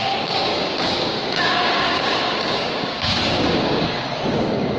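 Marching footsteps of a school flag escort stamping in step on a tiled gym floor: sharp thuds about every half second, with a louder stamp about three seconds in, echoing in the large hall.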